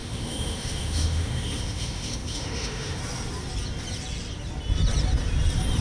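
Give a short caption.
Outdoor ambience of birds calling: short high chirps and a few clucking calls over a low steady rumble.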